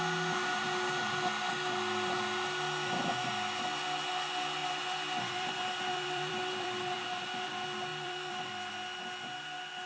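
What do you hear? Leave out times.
CNC router spindle running at about 22,000 rpm with a 30-degree V-bit, giving a steady high whine while it mills the copper layer of a PCB. Under it, the axis motors hum at a lower pitch that shifts in steps as the machine moves.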